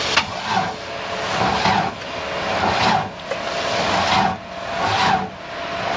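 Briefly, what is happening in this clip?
Starter motor cranking a UAZ 'Bukhanka' van's engine, which does not catch.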